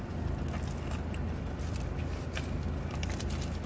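Eating sounds: a bite into a seeded flatbread wrap and chewing, with scattered small clicks and crackles of the paper wrapper. Under it, a steady low rumble of a car's interior.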